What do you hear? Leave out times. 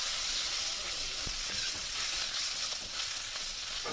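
Onions with spices, and later marinated chicken pieces, sizzling and frying in oil in a black kadai, with a metal spoon stirring and scraping and now and then clicking against the pan.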